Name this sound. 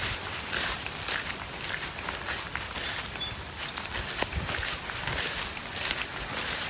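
footsteps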